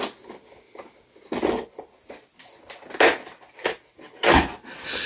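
Cardboard shipping box being opened by hand: scattered scrapes, rustles and knocks of cardboard, with a sharper knock about three seconds in and a short rasp near the end.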